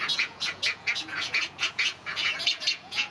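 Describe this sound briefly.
Great egret chicks begging at the nest.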